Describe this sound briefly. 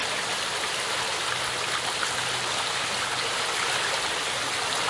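Shallow stream running over a rocky bed: a steady, even rush of water.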